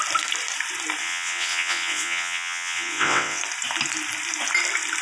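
Chopped onion sizzling steadily in hot oil in a kadhai as it is sautéed, with a ladle scraping and clicking against the pan now and then as it is stirred.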